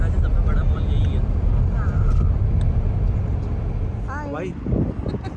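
Car driving, a steady low rumble of engine and road noise heard from inside the cabin, which drops away about four seconds in. Brief voices sound over it, more clearly near the end.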